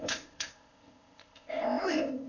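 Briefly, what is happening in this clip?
Everlast home gym's chest-press arms and weight stack clattering and creaking in irregular bursts as the bars are pushed against a 30-pound setting.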